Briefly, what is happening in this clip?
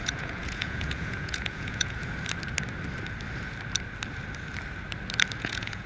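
Wind and choppy water rushing past a moving boat in strong wind, with many sharp ticks and slaps of spray and chop hitting, over a steady mid-pitched hum.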